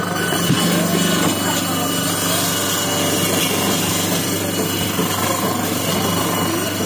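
Homemade bone-cutting machine: a motor-driven saw blade rising through a slot in a wooden table, running and cutting through animal bone with a steady sawing noise over a low motor hum. It starts abruptly.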